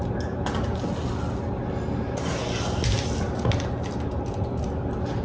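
Wooden spoon scooping a thick seed-and-tallow suet mix in a stainless steel bowl and dropping it into plastic-wrap-lined muffin cups: a few faint clicks and soft scrapes, the clearest about two and a half seconds in.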